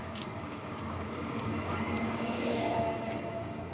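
Road noise swelling as a vehicle passes close, loudest about three seconds in, then easing off.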